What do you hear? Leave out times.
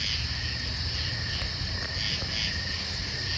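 Night insects chirping.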